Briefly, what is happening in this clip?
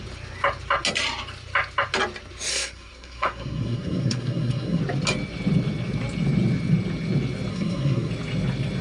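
Spatula stirring chicken adobo in a shallow frying pan, with irregular sharp scrapes and knocks against the pan over a low rumbling noise that comes and goes.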